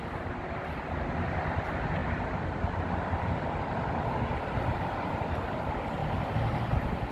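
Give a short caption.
Steady rush of distant road traffic heard from high above a city freeway, an even noise with a low rumble underneath.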